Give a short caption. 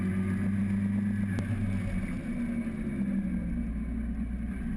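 Honda 919's inline-four engine running steadily under way, with wind noise.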